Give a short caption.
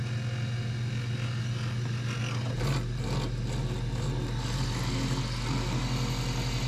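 Metal lathe running steadily with a low motor hum while turning a pulley.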